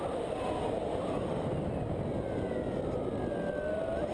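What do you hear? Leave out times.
Onboard-camera audio from a Multiplex Easy Star RC plane in flight: steady loud wind rush, with the faint whine of its electric pusher motor and propeller sliding up and down in pitch.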